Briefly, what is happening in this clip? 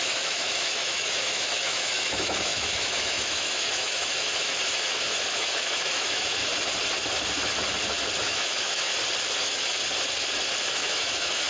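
Metal lathe running steadily with a thin high whine and a constant rattle of its drive.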